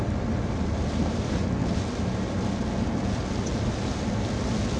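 Steady low rumble inside a car driving in pouring rain, with the hiss of rain on the car over it.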